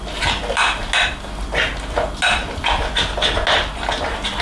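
A spoon scraping and clinking against a bowl as thick yogurt and protein powder are stirred together, in quick repeated strokes of about two to three a second.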